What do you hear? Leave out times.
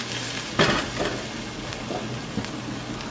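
Blended tomato and cilantro sauce poured into a hot clay cazuela of browned beef, sizzling and hissing as it hits the pan.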